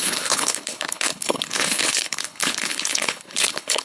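Thin plastic Pocky snack packet crinkling with dense, irregular crackles as it is torn open by hand.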